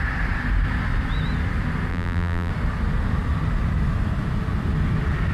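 Wind buffeting the microphone over a steady distant airport rumble. A short high chirp sounds once, about one and a half seconds in.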